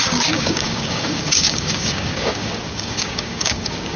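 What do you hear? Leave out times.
Black fabric insulating tape being peeled and unwound from a car's wiring harness.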